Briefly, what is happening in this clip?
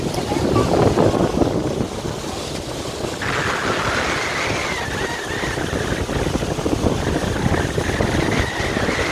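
Wind buffeting the microphone over water rushing past the hull and the steady run of a motor boat under way, swelling in louder gusts a few times.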